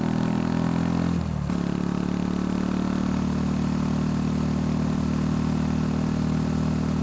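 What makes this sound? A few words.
motorcycle engine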